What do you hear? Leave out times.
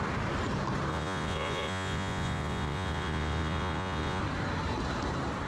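Steady road-traffic noise from cars passing on a wide multi-lane city road.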